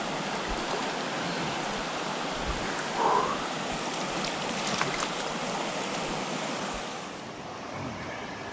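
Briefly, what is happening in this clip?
Steady rush of a fast mountain river's water over rocks, an even roar.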